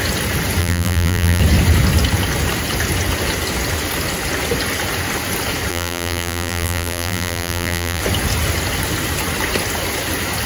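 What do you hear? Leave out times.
Steady rain falling.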